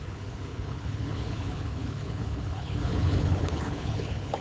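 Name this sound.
SUV engine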